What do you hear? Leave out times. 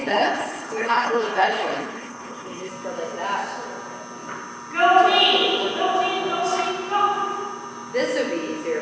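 Indistinct voices talking.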